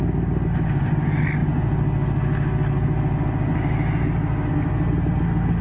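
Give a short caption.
Rock-crawling buggy engine running steadily, without big revs.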